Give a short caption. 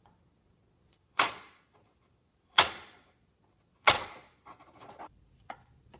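Metal clinks, rattles and sharp knocks from a rusty sheet-metal toy locomotive being handled and taken apart, its loose rods, pins and spoked wheels clattering. Several single sharp knocks come first.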